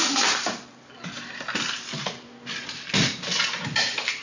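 Household items knocking and clattering together as things are packed, a string of irregular knocks and rustles with the sharpest knock about three seconds in.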